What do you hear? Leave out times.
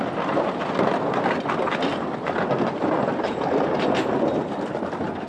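Heavy diesel earthmoving machines, a bulldozer and a tracked excavator, running with a steady low drone while moving riprap rock.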